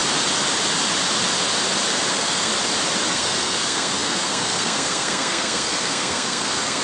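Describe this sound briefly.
Wind rustling the leaves of a broadleaf tree canopy: a steady, even hiss that hardly rises or falls.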